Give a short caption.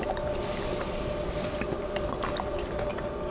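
Close-miked chewing of asparagus, with scattered small wet mouth clicks over a steady low background hum.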